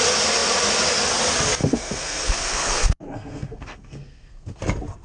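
Loud, steady hiss of water spraying from a broken, freeze-split copper water line. It cuts off abruptly about two and a half seconds in, followed by faint knocks and clatter of tools being handled.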